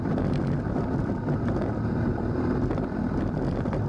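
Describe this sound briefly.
Motorcycle engine running at a steady, moderate speed while riding a gravel road, with a few brief knocks.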